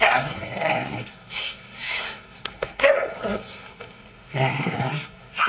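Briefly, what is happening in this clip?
Dogs growling and barking in rough play, in several short bouts.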